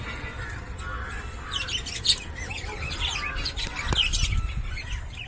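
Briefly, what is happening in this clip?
Budgerigars chirping.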